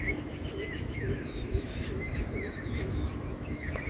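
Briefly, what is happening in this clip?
Many small birds chirping and calling in short, scattered phrases, over a low, uneven rumble.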